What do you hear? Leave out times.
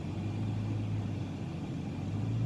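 Car engine and road noise heard from inside the cabin while driving: a steady low drone that dips and swells a few times as the car slows and picks up speed.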